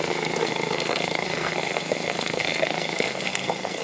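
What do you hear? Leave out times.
Thin stream of water running steadily from a clear tube, with a continuous splashing, rushing sound.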